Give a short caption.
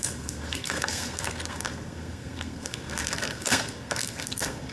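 A foil alcohol prep pad packet crinkling as it is pulled from its box, handled and torn open, with a few sharp crackles.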